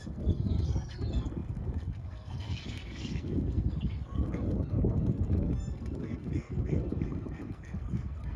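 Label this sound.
waterfowl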